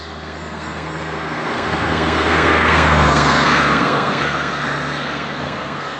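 A motor vehicle passing by. Engine and tyre noise swells to a peak about two and a half seconds in, then fades away.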